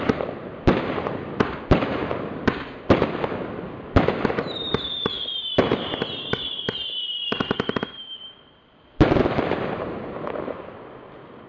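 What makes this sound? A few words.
fireworks cake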